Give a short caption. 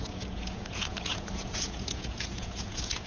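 Prairie dog biting and chewing a piece of Korean melon (chamoe), a steady run of small wet, crunchy clicks picked up very close by a lapel microphone clipped to its fur.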